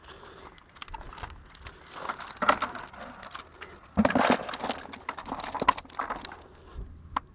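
Mesh keepnet being handled and pulled about, its netting rustling and scraping with many small clicks and several louder rustles.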